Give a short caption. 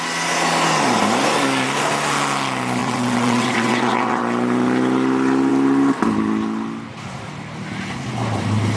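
Rally cars driven flat out on special stages, one after another: the engines rev hard, their pitch climbing and falling again and again as the drivers shift and lift, with loud tyre and road noise as each car passes close by.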